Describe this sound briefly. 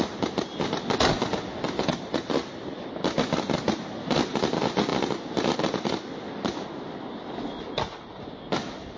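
Setti Fireworks aerial shells bursting in quick succession: sharp bangs over a continuous rumble and crackle.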